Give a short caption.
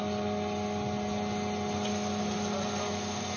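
Steady machinery hum of the ship's crane and Orts electro-hydraulic grab as the closed grab, full of coal, is hoisted, with a strong low tone and several fainter higher tones. The grab is now holding closed with full power after its repair.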